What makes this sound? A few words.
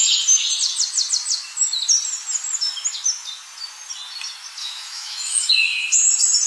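bird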